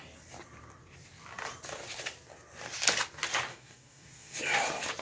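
Pages of a picture book being turned, a few brief paper rustles and handling noises.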